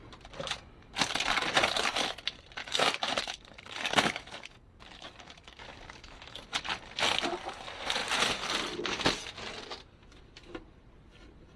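Plastic shrink wrap crinkling and tearing as it is pulled off a new skateboard deck, in two long spells with a short lull between them.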